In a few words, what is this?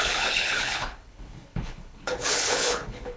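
trowel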